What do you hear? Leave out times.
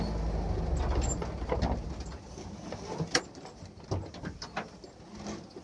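Toyota FJ40 Land Cruiser's inline-six engine running steadily, heard from inside the cab as it crawls an off-road trail.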